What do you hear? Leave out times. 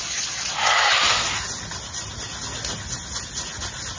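Sandpaper rubbed by hand over the stainless steel impeller blade of a Yamaha Waverunner III jet pump, polishing it smooth.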